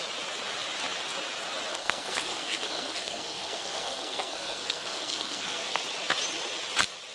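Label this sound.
stream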